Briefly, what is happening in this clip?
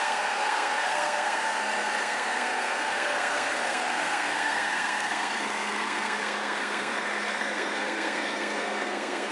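Queensland sugar cane train running on its narrow-gauge tramway: a steady rolling noise of wheels on rail.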